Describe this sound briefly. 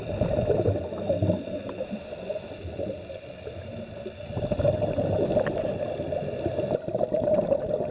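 Underwater sound picked up through a camera's housing.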